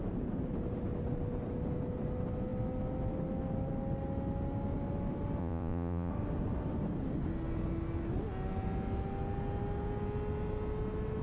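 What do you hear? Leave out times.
Honda CBR1000 inline-four engine running under way, its note mostly steady and slowly rising at times.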